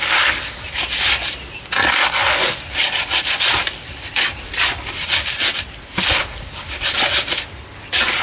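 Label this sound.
hoe scraping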